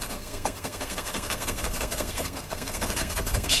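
Paintbrush tapping and dabbing against the canvas, a fast, even run of small taps.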